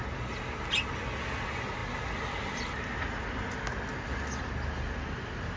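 A budgerigar gives a short, high chirp about a second in, with a couple of fainter chirps later, over a steady low rumble of background noise.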